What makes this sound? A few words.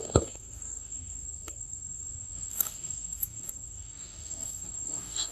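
macaque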